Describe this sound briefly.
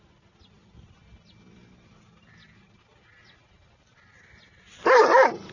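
Dog barking.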